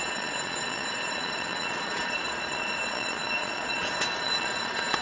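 X60 commuter electric train standing at a platform, its electrical equipment and fans giving a steady hum with several high whining tones. There is a brief swell about four seconds in and two short sharp clicks near the end.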